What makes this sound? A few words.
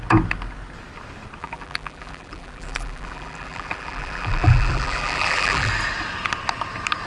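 rain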